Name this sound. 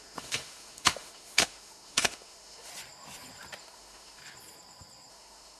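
hand tool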